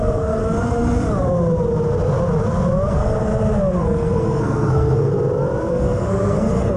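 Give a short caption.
FPV quadcopter's motors and propellers whining as heard from its onboard camera.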